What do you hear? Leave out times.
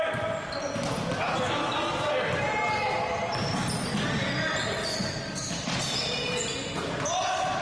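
Basketball bouncing on a hardwood gym floor during play, with players' and spectators' shouts echoing in the gym.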